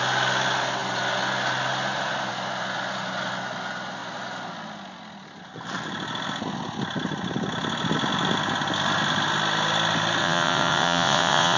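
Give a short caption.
Iseki TU 185 compact tractor's 23 hp three-cylinder diesel engine running steadily while the tractor pushes snow with a front blade.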